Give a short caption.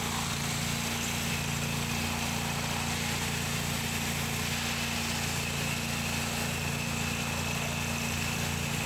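Gas-engine pressure washer running steadily at one pitch, with the constant hiss of its wand spraying water onto vinyl house siding.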